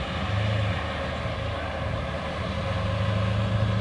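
Off-road race vehicle engines running: a steady low engine drone over a noisy outdoor background, growing a little louder in the last second or so.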